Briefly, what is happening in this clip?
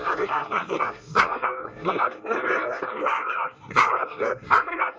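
A dog barking in rapid, almost unbroken volleys, with a few sharper, sudden sounds among them.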